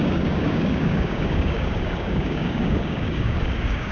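Shallow seawater washing and trickling over an exposed coral reef flat, with wind rumbling on the microphone. A steady, even rush with no distinct events.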